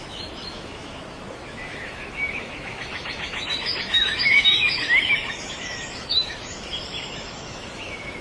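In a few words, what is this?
birds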